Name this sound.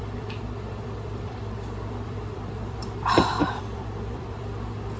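human voice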